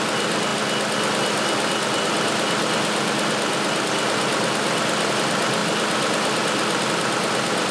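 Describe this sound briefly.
Pickup truck engine idling steadily.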